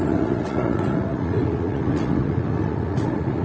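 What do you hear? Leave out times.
Steady running rumble of a passenger train at speed, heard from inside the carriage, with faint steady tones above it and a few light clicks.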